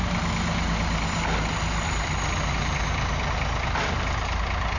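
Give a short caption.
Heavy dump truck diesel engine running steadily, its pitch wavering while the raised bed tips and unloads dirt.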